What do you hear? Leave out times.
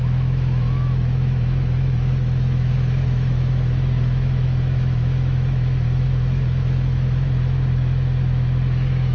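Sport motorcycle engine idling steadily.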